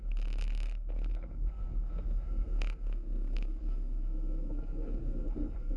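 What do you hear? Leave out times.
Old military-style jeep driving along a road, its engine running under a loud, steady low rumble of wind buffeting a camera held on a stick outside the vehicle. Short hissy rushes come through now and then.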